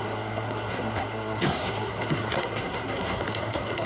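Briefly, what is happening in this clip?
Hands picking and pulling at a taped cardboard shipping box, trying to get it open without a knife, giving a few sharp knocks and smaller clicks.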